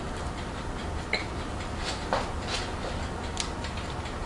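A few faint, irregularly spaced light clicks and taps of kitchen handling around a baking tray of cookie dough, over a low steady hum.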